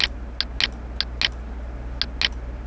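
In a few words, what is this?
computer mouse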